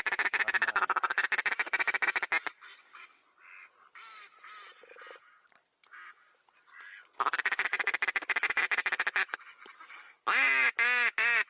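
Mallard duck call (a hunter's reed call) blown close by in three runs of quacks to draw in circling ducks: a fast chattering run at the start, another about seven and a half seconds in, then a louder series of about a dozen evenly spaced quacks near the end.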